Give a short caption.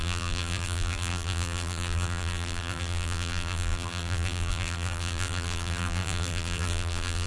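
Pieces of tongue fish frying in hot oil in a pan over a wood fire, sizzling steadily.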